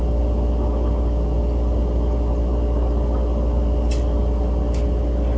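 Steady low room hum, with a metal spoon spooning pudding into a small glass jar giving two faint light clicks on the glass a little under a second apart, about four seconds in.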